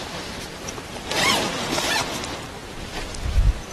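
Zipper on a wingsuit being pulled open in two short zips, about one and a half seconds in and again just after two seconds. A low rumble follows near the end.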